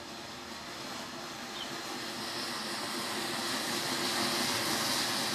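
Ground firework fountain spraying sparks with a steady, loud hissing rush that builds louder over several seconds.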